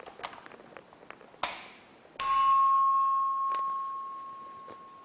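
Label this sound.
electric bell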